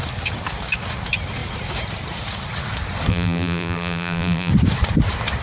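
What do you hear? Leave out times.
Hoofbeats of a Friesian horse trotting on arena sand: a few dull, soft thuds.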